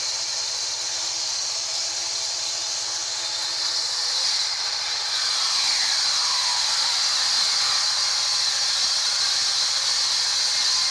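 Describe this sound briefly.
Sawmill band saw cutting mahogany, a loud, steady high-pitched hiss of the blade running through the wood.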